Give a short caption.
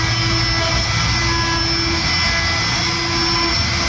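A corded handheld electric power tool running steadily on a carved teak headboard panel, its motor whine dipping slightly in pitch now and then as it takes load.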